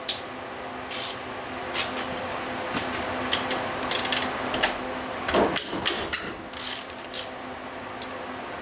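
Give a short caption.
Socket wrench working the cylinder head bolts of a Kohler lawn-tractor engine: scattered metal clinks and ratchet clicks as the socket is fitted and the bolts are worked loose, heard over a steady hum.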